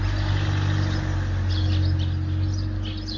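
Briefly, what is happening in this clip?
Eurasian tree sparrows chirping in many short, quick chirps.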